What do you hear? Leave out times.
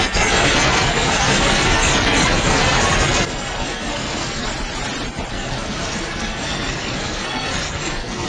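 Storm wind and heavy rain buffeting a phone microphone as a steady rushing noise.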